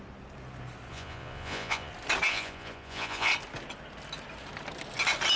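Glass bottles dropped into a bottle bank, crashing and smashing inside it three times: about two seconds in, about three and a half seconds in, and near the end.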